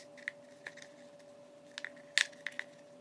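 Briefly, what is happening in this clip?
Hard plastic gachapon capsule being worked open by hand: an irregular run of sharp plastic clicks and creaks as it is gripped and twisted.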